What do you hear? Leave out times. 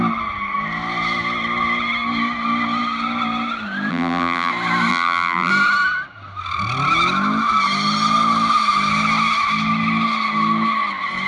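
FSO Polonez drifting: its engine is revved up and down hard while the tyres squeal.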